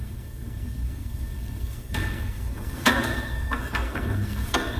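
Toilet paper roll being handled in its holder: a series of knocks, clicks and paper rustles starting about one and a half seconds in, over a steady low rumble.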